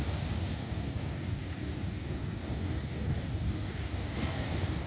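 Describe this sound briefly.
Surf breaking on a rocky shore, with wind rumbling on the microphone.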